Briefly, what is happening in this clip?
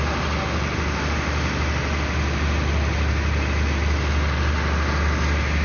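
Stationary diesel passenger train idling, a steady low engine hum.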